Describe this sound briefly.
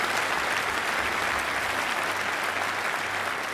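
A large audience applauding.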